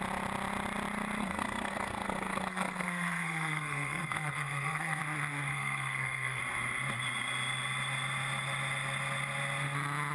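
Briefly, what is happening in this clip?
Radical SR4 race car's engine heard from on board, its note rising and falling in long sweeps several times as the car accelerates and slows around the track.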